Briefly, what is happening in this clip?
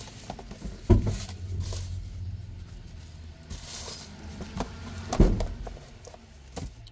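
Handling noises inside a car.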